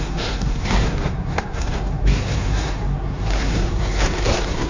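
Plastic-wrapped clothing packets rustling and crinkling as they are handled, in a run of irregular swishes.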